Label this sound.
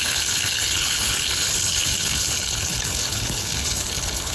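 campfire cooking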